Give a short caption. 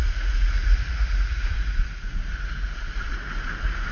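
Wind buffeting an action camera's microphone with a steady low rumble, over the hiss and scrape of a snowboard sliding over packed snow.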